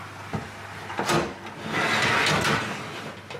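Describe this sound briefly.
Bosch oven door being opened and the wire grill rack of hot fish slid out on its runners.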